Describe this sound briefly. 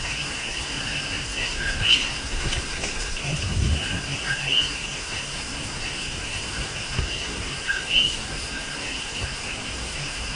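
Steady background chirping.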